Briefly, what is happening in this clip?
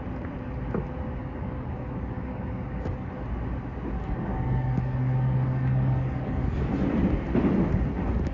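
Steady running noise heard from inside a moving electric train: a constant rumble of wheels on rails with a faint motor hum.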